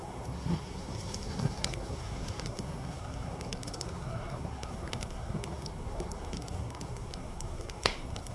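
Fire burning with scattered crackles over a steady low rumble, and one loud sharp pop near the end.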